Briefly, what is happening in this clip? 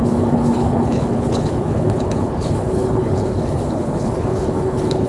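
Steady low hum of running machinery with a few held tones, and faint small clicks of a screwdriver working screws out of a car starter motor's housing.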